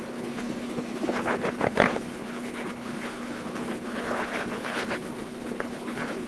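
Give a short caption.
A kitten scrabbling and moving about: short bursts of scratching and rustling, four or so, over a steady low hum.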